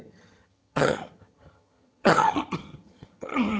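A man coughing: two short, harsh coughs about a second and a half apart, followed near the end by another throaty sound.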